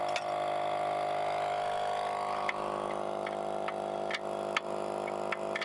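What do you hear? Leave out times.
A motor or small engine running steadily at constant speed throughout.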